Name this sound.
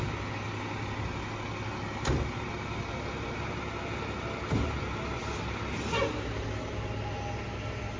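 fire truck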